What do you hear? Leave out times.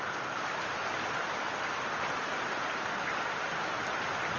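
Steady rain falling, an even, unbroken hiss of drops.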